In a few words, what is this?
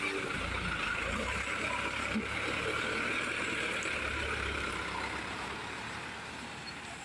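truck engine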